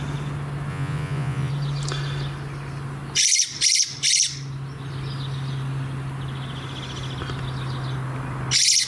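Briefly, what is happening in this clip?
Fledgling Eurasian blackbird giving short, loud, high-pitched calls.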